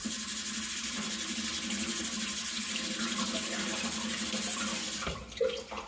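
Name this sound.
water tap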